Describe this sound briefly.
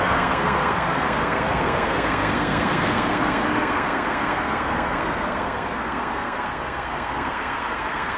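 Steady road traffic: cars passing on a busy street, the noise swelling gently as vehicles go by.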